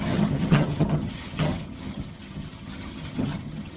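Clear plastic wrapping on stroller parts crinkling and rustling in irregular bursts as it is handled.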